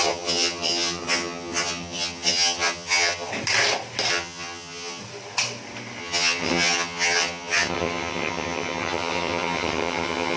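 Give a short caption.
Metal ladle clattering and scraping against a steel wok, stirring onions and garlic sautéing in margarine.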